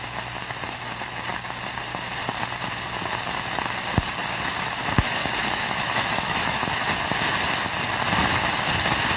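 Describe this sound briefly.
Steady rushing hiss that slowly grows louder.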